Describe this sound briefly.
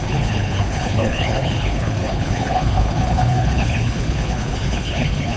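Birds chirping in scattered short calls over a steady low rumble, with footsteps on a paved path.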